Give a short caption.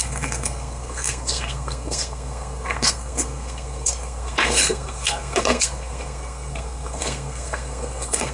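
Close-up eating sounds: chewing and smacking on mouthfuls of braised pork ribs, with scattered sharp clicks from wooden chopsticks against the plastic cup and metal pot.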